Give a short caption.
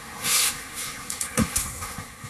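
Computer keyboard typing: faint, irregular keystrokes as a sentence is typed.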